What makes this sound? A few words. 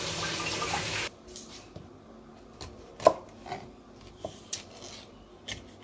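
knife chopping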